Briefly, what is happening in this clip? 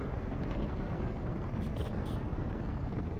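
Loud, steady wind rush over the microphone of a Honda SP125 motorcycle riding at around 55–60 km/h, with engine and tyre noise blended into it.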